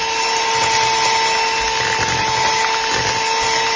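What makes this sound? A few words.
hand mixer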